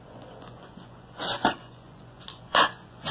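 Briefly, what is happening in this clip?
AR-15 rifle's action worked by hand with no magazine: several sharp metallic clacks and clicks from the charging handle and bolt carrier, irregularly spaced.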